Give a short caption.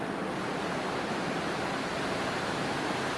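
Steady, even background hiss with no rhythm or distinct events. The quiet brushwork on paper is not picked out.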